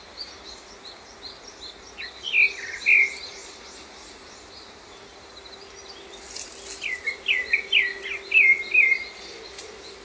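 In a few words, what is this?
bird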